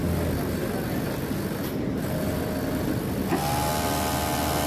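Steady machine din of a garment-factory sewing floor. About three seconds in, a click as an industrial sewing machine starts, then it runs with a steady whine and hiss for under two seconds and stops abruptly.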